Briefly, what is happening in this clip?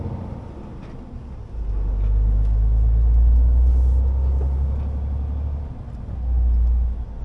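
Diesel engine of a MAN TGX 470 truck, a straight-six, heard inside the cab while driving.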